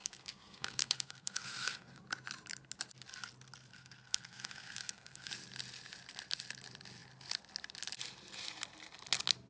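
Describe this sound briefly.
Small plastic bags of diamond-painting resin drills crinkling as they are cut open and handled, and drills rattling as they are poured into small glass jars, in dense crackly bursts.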